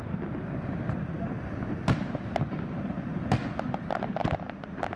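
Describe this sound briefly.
Aerial fireworks shells bursting overhead.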